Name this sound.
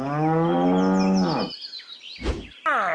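cow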